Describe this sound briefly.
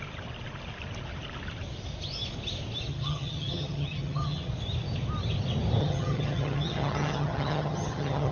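A soft, steady hiss like running or trickling water.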